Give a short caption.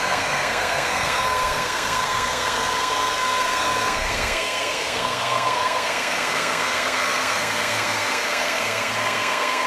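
Philips BHD006 1600-watt hair dryer running with its nozzle removed.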